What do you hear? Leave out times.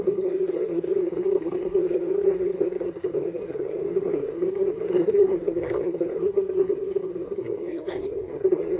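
A steady motor hum.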